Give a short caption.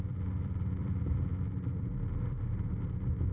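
Piston engine and propeller of a light single-engine aircraft running steadily in flight, heard inside the cockpit as a constant loud drone.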